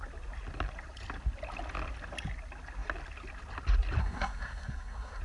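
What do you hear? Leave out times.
Kayak being paddled across calm water.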